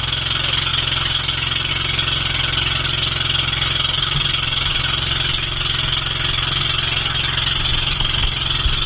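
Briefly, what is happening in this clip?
Engine of a motorized outrigger boat (bangka) running steadily underway, with water rushing past the hull and outrigger.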